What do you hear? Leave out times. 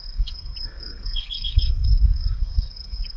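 An insect singing a steady, high-pitched trill.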